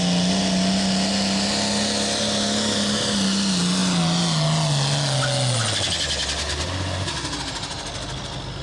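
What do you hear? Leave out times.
Turbocharged International 1456 pulling tractor's diesel engine running at full power under load as it pulls the sled, its pitch dipping and recovering.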